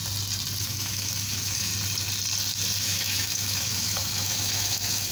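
Marinated fish pieces being dropped into hot oil in a pan, the oil sizzling steadily as they fry.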